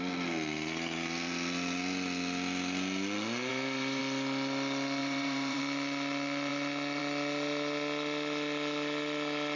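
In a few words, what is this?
fire pump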